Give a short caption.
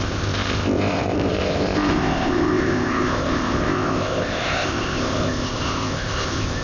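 Dirt bike engines revving, their pitch rising and falling again and again as the bikes accelerate and back off.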